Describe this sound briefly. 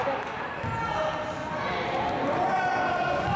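Basketball being dribbled on a hardwood gym floor among the mixed voices of players and spectators, echoing in a large hall.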